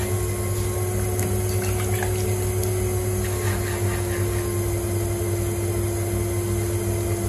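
Electric potter's wheel motor running at a steady speed with a constant hum. Faint wet squelches of slip-covered clay under the hands pulling up the pot's wall can be heard.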